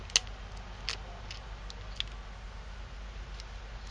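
Small, irregular plastic clicks and ticks from a small flat-blade screwdriver prying at the trackball ring of a BlackBerry Curve 8300 to pop it off. The sharpest click comes about three-quarters of half a second in, and a quick cluster of clicks comes near the end.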